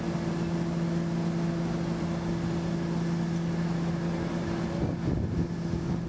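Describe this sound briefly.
Steady machinery hum, a constant low drone with an even hiss over it.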